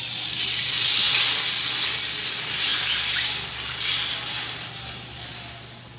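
Evaporated milk poured from a can into hot melted butter in a wok, sizzling and hissing as it hits the hot fat. Loudest about half a second in, then dying down toward the end.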